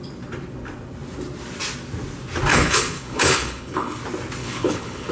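A few sharp knocks and thumps, a cluster about two and a half seconds in and the loudest about three and a half seconds in, with quieter rustling.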